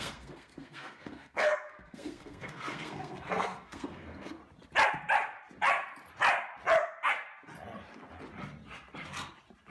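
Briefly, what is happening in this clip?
Dogs play-fighting.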